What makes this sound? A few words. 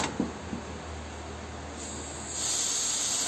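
gas hiss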